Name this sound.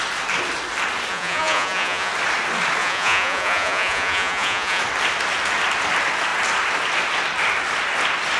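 applause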